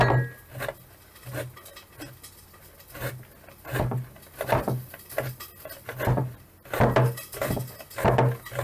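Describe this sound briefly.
A young zucchini grated by hand on a stainless steel grater.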